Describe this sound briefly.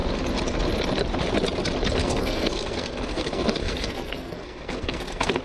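Hero Octane Springbok 26 mountain bike descending a loose rocky trail: tyres crunching over stones while the bike rattles, with sharp knocks from rocks.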